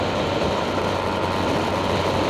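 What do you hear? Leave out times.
Motorcycle engine heard from an onboard camera at road speed, with steady wind and road rush.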